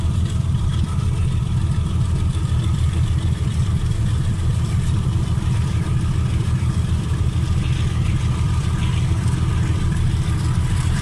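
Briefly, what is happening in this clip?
Diesel locomotive engine running, a steady low rumble with a fast, even beat.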